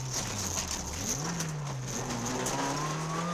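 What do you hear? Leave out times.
Peugeot 106 rally car's engine at full effort, heard inside the cabin.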